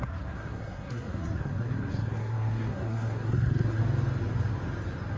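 Low engine rumble of a motor vehicle, growing louder through the middle and easing off near the end, with a few faint ticks.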